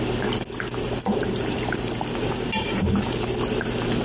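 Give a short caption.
Breaded potato-and-beef patties deep-frying in hot oil, a steady sizzle with many small crackling pops over a low hum.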